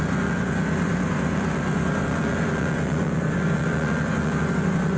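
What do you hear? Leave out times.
Small gasoline lawn-mower engine running steadily at one constant speed.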